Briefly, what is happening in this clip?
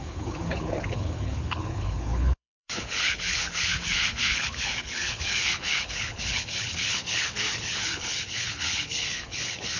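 An elephant chewing bananas close to the microphone, with a low rumble building toward a sudden cut. After the cut comes the loudest part: water from a hose spraying onto the sole of an elephant's foot as it is scrubbed, a rasping hiss with fast, regular strokes.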